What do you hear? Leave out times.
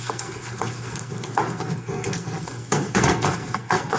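Wooden spoon stirring and breaking up ground beef in a metal frying pan.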